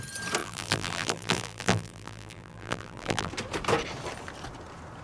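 A string of sharp clicks, knocks and rattles as a car's driver door is pulled open and someone reaches inside, with louder thumps near the start and about two seconds in.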